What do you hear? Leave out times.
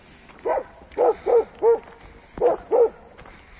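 Dog barking in short runs of two or three barks, about nine barks in all.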